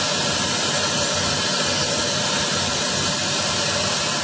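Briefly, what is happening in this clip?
Plasma cutting torch on a CNC pipe profile cutting machine, cutting through a steel pipe with a loud, steady hiss. Beneath it runs a low, steady hum.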